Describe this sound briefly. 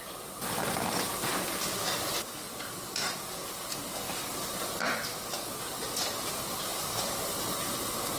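Thin wheat noodles stirred in a pot of water with chopsticks, with a few sharp knocks.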